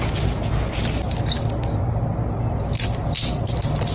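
A ring of metal keys with a metal tag jangling as it is shaken by hand. A few light jingles come about a second in, then a louder run of jangles in the second half.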